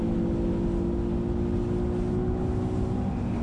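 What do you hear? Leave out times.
Bass boat's outboard motor running at speed.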